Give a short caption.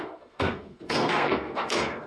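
Table football in play: the ball being struck by the figures and knocking off the table, with the rods clacking, as a quick irregular series of sharp knocks. About seven loud knocks.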